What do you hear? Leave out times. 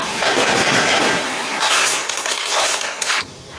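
Workshop tool sounds in quick succession.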